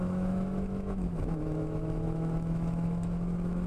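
Seat Ibiza 16V rally car's four-cylinder 16-valve engine pulling hard, heard from inside the cabin over road noise. The engine note dips briefly about a second in, then holds and climbs slowly again.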